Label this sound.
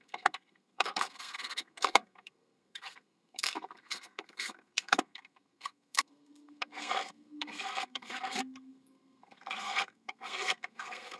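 hand plane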